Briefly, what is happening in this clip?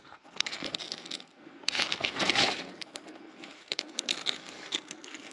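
Birch bark and match-light charcoal briquettes burning and crackling in a charcoal chimney starter as they catch.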